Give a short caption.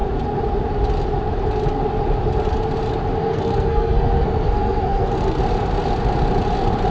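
Chainless road bicycle coasting downhill.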